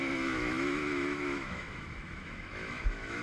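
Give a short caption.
Motocross dirt bike engine revving hard in repeated bursts of throttle.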